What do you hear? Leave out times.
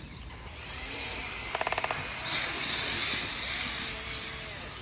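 Small electric motors of a Huina RC tracked excavator whining as it turns on its tracks and slews its upper body.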